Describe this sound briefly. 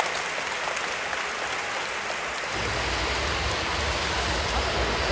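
Stadium crowd applauding, a dense patter of many hands clapping.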